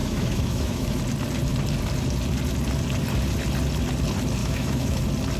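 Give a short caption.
Chicken breast sizzling steadily as it sears in melted butter and bacon fat in a frying pan.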